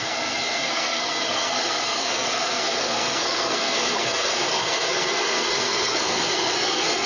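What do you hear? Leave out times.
Steam locomotive No. 847, a Southern Railway S15 4-6-0, drawing its train of coaches in towards the platform, steadily growing louder as it nears. A steady high squeal of several tones runs through it.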